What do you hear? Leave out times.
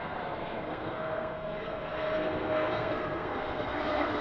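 Airbus A321neo (A321-251NX) on landing approach.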